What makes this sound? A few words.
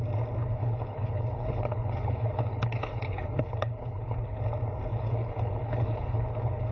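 wind noise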